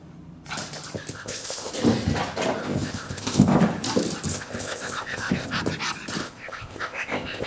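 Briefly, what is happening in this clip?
Pug puppy making playful dog sounds while romping, mixed with many short clicks and scuffles.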